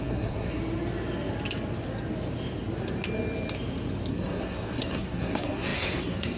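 Kitten chewing on bony fish: scattered sharp crunches and clicks a second or so apart, the loudest near the end.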